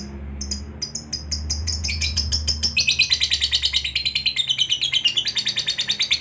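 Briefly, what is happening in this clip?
Masked lovebird calling.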